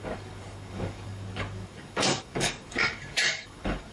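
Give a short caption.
Household things being handled and packed.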